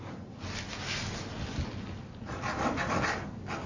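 Paintbrush scrubbing wet oil paint across the painting surface in a few rubbing strokes, blending colours.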